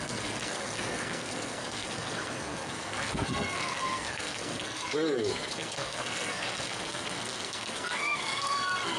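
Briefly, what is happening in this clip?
Heavy rain pouring steadily on a wet street during a storm, a dense even hiss. It is broken by a few short pitched sounds.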